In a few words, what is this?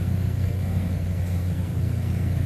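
car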